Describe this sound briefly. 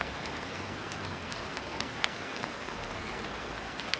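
Steady rain falling, an even hiss with a few sharper single drop ticks scattered through it.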